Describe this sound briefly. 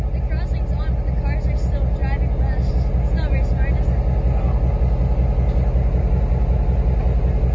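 Diesel-electric locomotive engine running loudly at close range as it moves its train forward.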